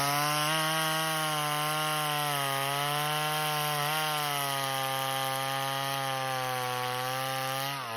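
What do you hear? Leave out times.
Stihl MS170 two-stroke chainsaw, running on an aftermarket HIPA carburetor, cutting through a dead fir log at full throttle.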